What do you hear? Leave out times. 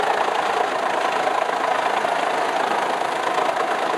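Heizohack truck-mounted wood chipper running under load, chipping branches and logs as they are fed in.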